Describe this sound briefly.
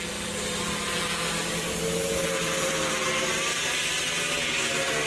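Homebuilt 450-size quadcopter's Turnigy motors and propellers humming overhead, a steady whir whose pitch slowly shifts as it manoeuvres.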